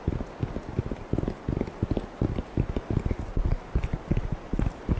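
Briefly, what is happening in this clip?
Fingers tapping rapidly and scratching on the black fabric case of a Kia first aid kit held close to the microphone, ASMR-style.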